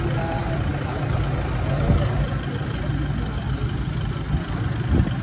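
Vehicle engines idling, a steady low rumble, with a few faint knocks.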